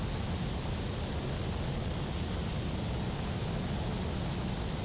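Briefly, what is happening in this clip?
Helicopter in flight: a loud, steady, even roar with no changes in pitch and no breaks.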